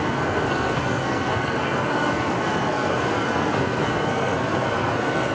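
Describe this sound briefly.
Jet airliner cabin noise on final approach, heard from a window seat: the steady rush of engines and airflow, with a thin steady whine running through it.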